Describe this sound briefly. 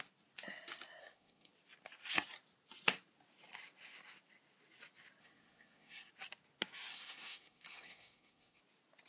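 Foil Pokémon booster pack wrapper crinkling and tearing open.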